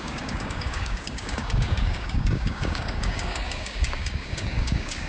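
Wind buffeting the microphone in uneven gusts: a low rumble that swells and drops.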